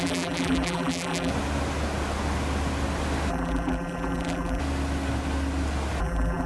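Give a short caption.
Komatsu PC130F excavator's diesel engine running steadily as it works its hydraulic boom and bucket, over the steady rush of water pouring across a weir.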